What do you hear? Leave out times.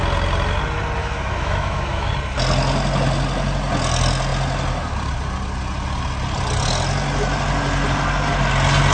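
Diesel engines of two bladed farm tractors working under load as they push soil and tree stumps, engine speed rising and falling repeatedly, with occasional knocks.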